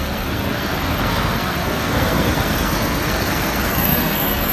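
Road traffic: a steady low rumble of passing vehicles that swells slightly midway.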